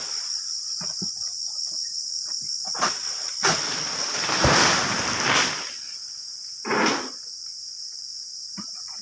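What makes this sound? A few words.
insects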